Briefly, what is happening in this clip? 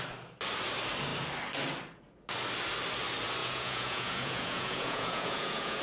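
Lego electric motors spinning the propellers of a homemade quadcopter, giving a steady electric whine.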